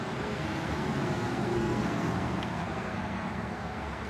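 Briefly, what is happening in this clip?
Steady rushing outdoor noise, like road traffic.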